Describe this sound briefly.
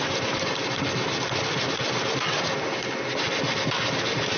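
Paper tissue rubbing and crinkling by hand over a cured metal-putty casting as it is worked off its mold, with scattered small clicks and taps.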